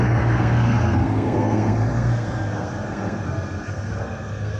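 Airbus A330-200's twin Pratt & Whitney PW4000 turbofans rumbling as the jet passes overhead, with a low hum under a broad roar that fades and drops slightly in pitch as the aircraft moves away.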